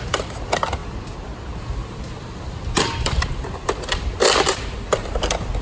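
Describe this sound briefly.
Nerf Trilogy DS-15 pump-action dart blaster, spring-and-air-cylinder powered, being worked and fired.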